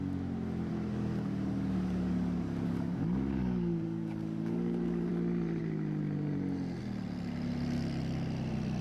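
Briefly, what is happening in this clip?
McLaren twin-turbo V8 idling, with several short throttle blips, each a quick rise and fall in pitch.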